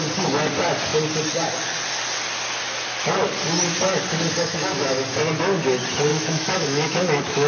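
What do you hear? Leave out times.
Voices talking over a steady hiss, with the high whine of electric 1/8-scale RC buggies rising and falling as they race on the dirt track.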